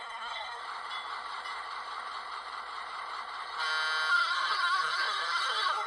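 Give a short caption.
HO-scale Walthers Mainline EMD SW7 model locomotive's sound decoder, through its small onboard speaker, playing a steady diesel idle.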